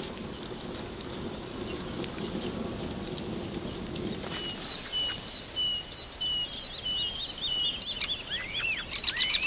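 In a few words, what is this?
songbird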